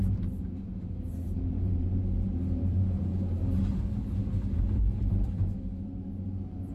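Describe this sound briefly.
Hydraulic excavator's diesel engine and hydraulics running under load, heard from inside the operator's cab. The engine note swells and eases as the bucket digs into broken concrete rubble, with faint clatter of stones.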